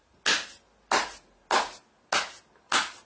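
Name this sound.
hands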